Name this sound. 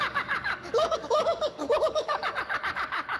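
laughter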